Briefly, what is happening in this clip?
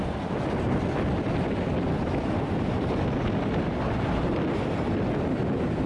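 Autorack freight cars rolling past on the rails: a steady, even rumble of wheels on track, mixed with wind buffeting the microphone.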